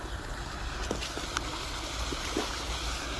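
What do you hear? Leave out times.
Steady rush of water pouring from an outfall and splashing into the river.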